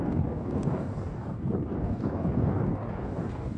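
Wind buffeting the microphone: a loud, irregular low rumble that eases off near the end.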